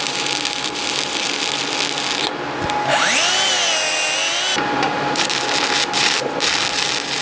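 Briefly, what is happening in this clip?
Stick welding arc from a 7018 electrode crackling and sizzling steadily as a cap bead is run, the arc stable with no arc blow.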